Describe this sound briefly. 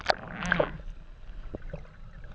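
Water at the surface.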